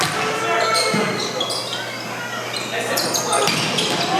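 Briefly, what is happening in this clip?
An indoor volleyball game in a gym that echoes: players' voices and calls overlap with a series of sharp ball hits and thuds on the hardwood court.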